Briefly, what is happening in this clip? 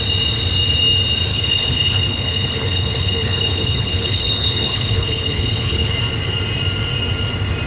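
Freight train cars rolling past with steady, high-pitched wheel squeal from the wheel flanges grinding on the rails of a sharp curve, over a low, continuous rumble of the wheels and cars.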